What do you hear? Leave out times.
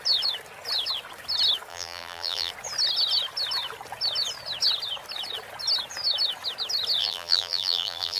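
Kecial kuning white-eyes giving their rapid 'ciak-ciak' chip calls, many birds together in dense, continuous runs of high chirps, over a steady background of running water.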